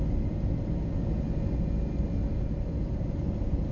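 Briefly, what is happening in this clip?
Cabin noise inside an Airbus A321neo with Pratt & Whitney PW1100G geared turbofans on approach.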